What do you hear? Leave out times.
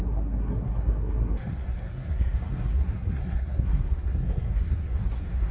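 Steady low rumble of a vehicle driving along, road and engine noise heard from inside the vehicle.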